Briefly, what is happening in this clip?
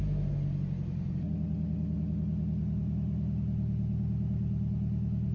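Nissan 240SX (S13) engine being started: brief cranking.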